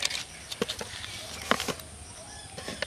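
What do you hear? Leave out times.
Scattered sharp clicks and light rustles from a plastic jar and bag being handled while fishing bait is prepared, with faint bird chirps in the background.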